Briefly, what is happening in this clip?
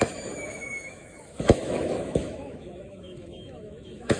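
Diwali sky-shot aerial fireworks bursting overhead: a series of sharp bangs at irregular intervals, about nine in all.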